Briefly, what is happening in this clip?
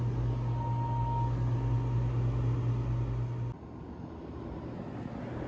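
Residential central air-conditioner condensing units running: a steady low compressor hum under the rush of the condenser fan.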